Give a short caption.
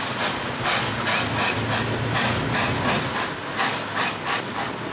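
Two doubleheaded steam locomotives, a small 1924 H.K. Porter coal-burner and a larger engine, working hard under heavy throttle with quick, regular exhaust chuffs from their stacks.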